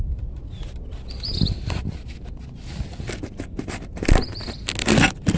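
Handling noise of a bamboo pole with a phone strapped to it: scattered scraping and clicking of bamboo against bamboo and against the phone. A single sharp knock about four seconds in is the loudest sound.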